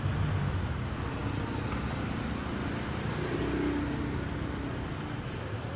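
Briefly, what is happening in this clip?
Street traffic.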